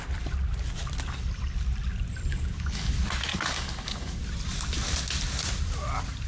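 Footsteps and rustling through brush beside a small creek, with sharp crackles like snapping twigs from about halfway in, over a low steady rumble.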